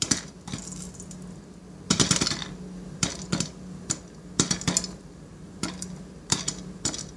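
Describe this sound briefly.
Popcorn kernels popping.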